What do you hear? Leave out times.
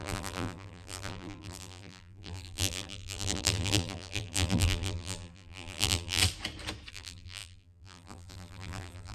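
Clear plastic bag crinkling and rustling as small items are taken out and handled, with many light clicks and taps.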